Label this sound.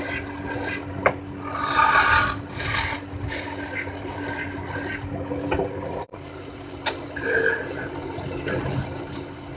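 wood lathe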